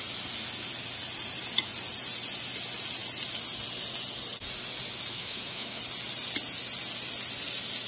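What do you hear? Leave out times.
Marinated beef and chicken skewers sizzling on an electric tabletop grill, a steady hiss with a couple of light clicks from metal tongs.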